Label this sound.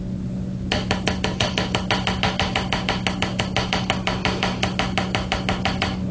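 jar scraping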